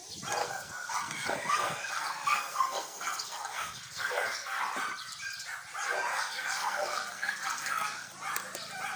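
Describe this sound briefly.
A pack of small dogs, Pomeranians, barking and yapping over one another.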